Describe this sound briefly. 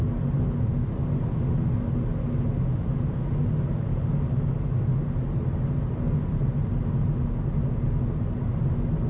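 Steady low drone of a car cruising at highway speed: engine hum and tyre noise on the road surface.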